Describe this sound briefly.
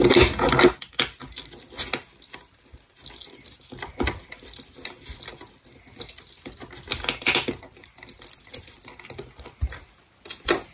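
Scattered clicks and clatter of small fingerboard parts being handled as the trucks are bolted onto a fingerboard deck.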